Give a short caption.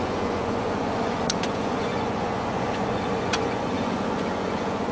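Mercedes-Benz Actros 1848 truck heard from inside its cab while driving: the V6 diesel engine runs steadily under way, over road and tyre noise, with occasional faint clicks of cab rattles.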